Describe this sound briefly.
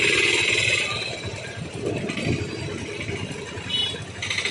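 Motorcycles and auto-rickshaws pulling away across a railway level crossing as the traffic moves off.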